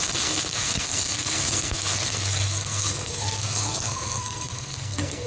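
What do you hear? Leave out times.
Curry leaves and crushed garlic sizzling in hot oil with cumin seeds and onion in a kadhai.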